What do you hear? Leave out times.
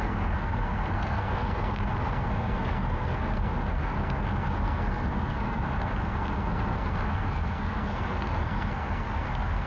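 Car driving: a steady low rumble of engine and road noise with an even hiss above it.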